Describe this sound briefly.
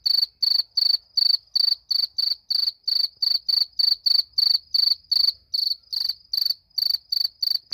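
Cricket chirping close by.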